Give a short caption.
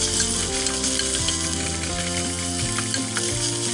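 Garlic, shallots and ginger sizzling as they fry in oil in a clay pot while being stirred.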